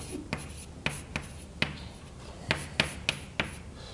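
Chalk writing on a blackboard: a run of irregular sharp taps and short scratches as symbols are written.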